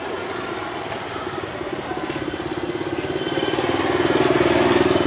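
A motorcycle engine running with an even pulsing beat, growing louder as it approaches and loudest about four to five seconds in before starting to fade.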